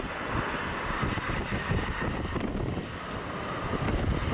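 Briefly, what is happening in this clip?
Airbus A320 jet airliner landing.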